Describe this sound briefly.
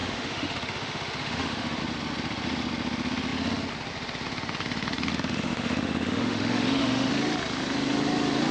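Adventure motorcycle engine heard on board while riding a dirt track, its note rising and falling several times with the throttle. A steady rush of wind noise on the microphone runs under it.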